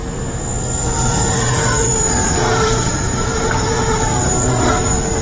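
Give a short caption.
Electric Oxy 2 Stretch RC helicopter flying at a low head speed of 3,700 RPM.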